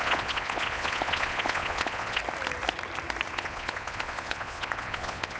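Audience applauding, a dense patter of hand claps that gradually thins out and gets quieter.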